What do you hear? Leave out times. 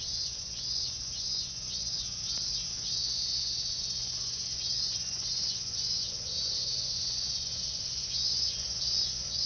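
Cicadas singing.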